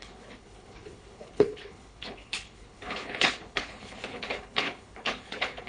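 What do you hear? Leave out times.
Marker writing on wrapping paper over a gift box: quick, uneven scratching and tapping strokes.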